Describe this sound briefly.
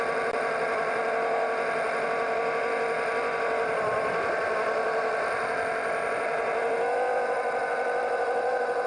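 Steady motor drone heard underwater.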